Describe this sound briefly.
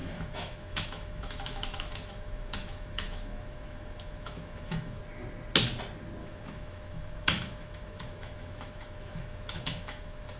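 Computer keyboard keys clicking in scattered, irregular taps, with a few sharper strikes.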